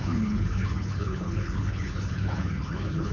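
Steady low background noise with a faint hum, room tone with no distinct events.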